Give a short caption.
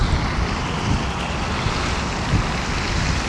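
Wind buffeting the microphone: a steady rumbling hiss.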